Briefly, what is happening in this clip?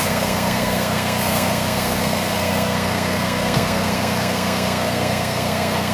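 A motor running at a steady hum.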